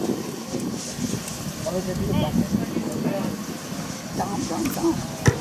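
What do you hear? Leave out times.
Open-air soccer match sound: distant, unclear shouts from players and coaches across the field, with a few sharp knocks.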